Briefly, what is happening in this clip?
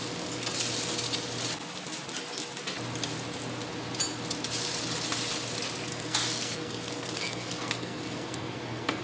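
Metal utensils clattering and scraping against steel pans and a griddle, with eggs frying and sizzling on the flat-top, over a steady low hum.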